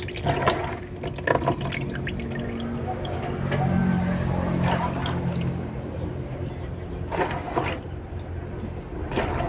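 Water splashing and sloshing as a hand swishes a basin of small anchovies (bolinaw) to wash them, with drips and wet handling noises. The splashing is busiest at the start. A low steady hum comes in about three and a half seconds in.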